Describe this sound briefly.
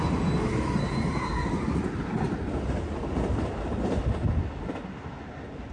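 Electric limited-express train running through the station at speed.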